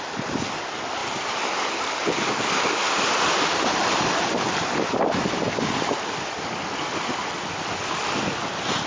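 Small waves lapping and splashing against the shore in a steady wash, with short splashes throughout, the loudest about halfway through. Wind buffets the microphone.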